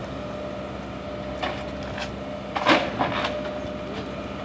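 Link-Belt long-reach demolition excavator running with a steady engine and hydraulic hum, broken by several short bursts of crunching and scraping as its attachment breaks into the building and debris shifts, the loudest a little under three seconds in.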